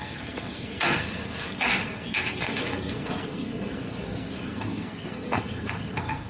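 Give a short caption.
Knocks and taps from roofers working on the roof.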